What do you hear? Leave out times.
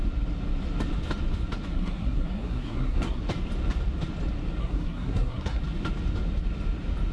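Steam-hauled passenger train heard from an open coach window: a steady rumble of the carriages running along the track, with frequent clicks of the wheels over rail joints.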